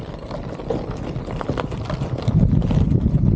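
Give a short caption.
A gravel bike rolling along a rough lane: a steady low rumble of tyres and wind with many small clicks and rattles.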